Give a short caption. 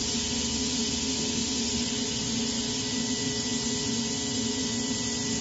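Big Daishowa RSX 7 air turbine spindle, the air-hydrostatic-bearing type, running at 50,000 rpm while a tiny endmill cuts nickel-phosphorus plating.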